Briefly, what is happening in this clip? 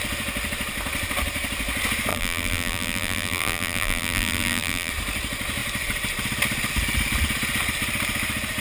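Dirt bike engine running at low revs with a steady, even firing beat as it is ridden slowly over rough ground.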